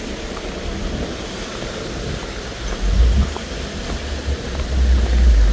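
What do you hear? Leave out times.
Street traffic: a small van drives past close by at low speed, over a general noisy street background.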